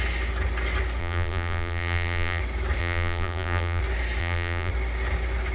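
Victrola talking machine's crank-up spring motor running the record base, a steady low whir with a faint steady hum, while its speed-control screw is being adjusted toward proper record speed.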